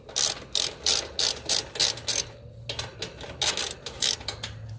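Hand socket ratchet being worked in short strokes on a fastener in a heat pump's control panel, its pawl clicking about three times a second with a brief pause partway through.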